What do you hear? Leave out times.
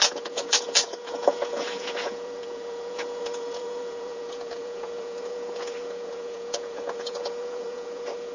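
Small plastic and metal clicks and taps of laptop case parts being handled and fitted back together, in scattered clusters.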